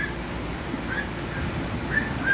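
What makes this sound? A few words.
chirps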